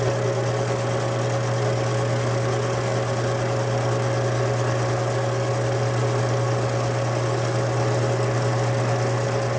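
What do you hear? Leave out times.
Metal lathe stopped, with a few clicks and knocks from handling the machine.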